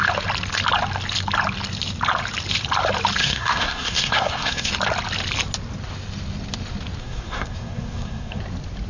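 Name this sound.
water splashing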